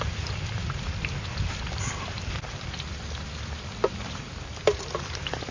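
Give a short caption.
Dough cakes deep-frying in a wok of hot oil.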